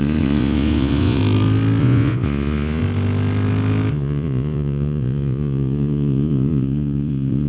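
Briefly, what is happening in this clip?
Moto Guzzi V7 Stone's air-cooled V-twin ridden hard on track, heard from a camera on the bike. The revs climb and drop again and again through gear changes and braking for corners.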